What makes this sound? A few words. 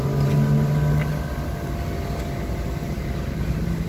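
bus engine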